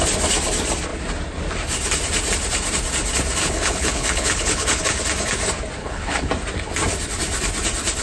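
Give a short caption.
Quick, repeated scrubbing strokes on the oil-pan mating face of a Mazda 13B rotary engine, rubbing off black liquid-gasket sealant that parts cleaner has softened.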